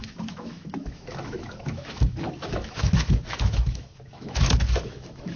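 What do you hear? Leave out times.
Irregular knocks and thumps with rustling between them: handling noise, probably fishing gear or a hand moving against a boat or kayak hull.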